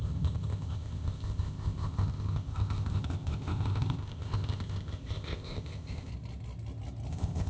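Pontiac Firebird's engine running at low speed as the car creeps past, a loud, deep exhaust rumble that pulses unevenly.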